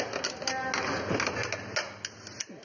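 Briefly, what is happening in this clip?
Hand ratchet and socket working bolts on a diesel engine's top cover: scattered light metallic clicks and taps.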